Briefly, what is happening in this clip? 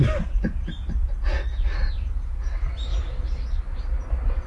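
Small birds chirping on and off in the background over a low steady rumble.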